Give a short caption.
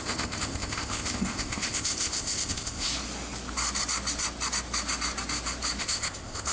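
Fine tip of a Promarker alcohol marker scratching across paper in rapid short strokes while shading.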